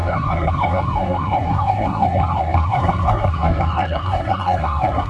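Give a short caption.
Ambulance sirens sounding.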